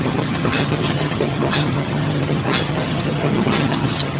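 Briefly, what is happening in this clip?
Pen writing on paper: faint, irregular scratching strokes as a line of text is written.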